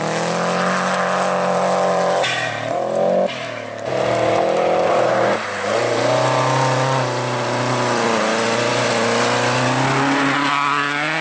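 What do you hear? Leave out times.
Rally car engine revving hard through the gears, its pitch climbing and falling back at each gear change.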